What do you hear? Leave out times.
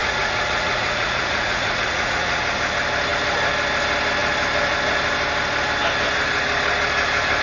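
Diesel engine of a Tenryu Hamanako Railroad TH2100 railcar idling steadily while the car stands at the platform.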